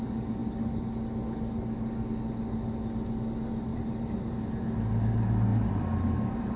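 Steady mechanical hum. A deeper low hum swells in near the end and fades after about a second.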